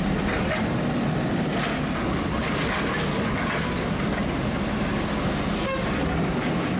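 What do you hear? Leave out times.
Automated side-loader garbage truck's engine running at a steady drone while its arm lifts a wheelie bin, tips it into the hopper and sets it back down, with a couple of sharp knocks along the way.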